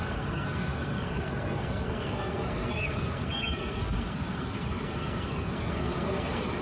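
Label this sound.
RC plane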